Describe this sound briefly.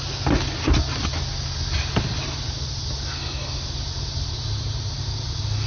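A cardboard storage box handled on a tabletop, its lid lifted off and the box set down.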